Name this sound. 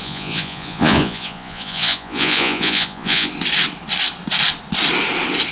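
wire brush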